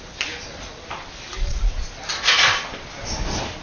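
Handling noise on a clip-on lapel microphone as a person moves into position: two low thumps and short bursts of clothing rustle.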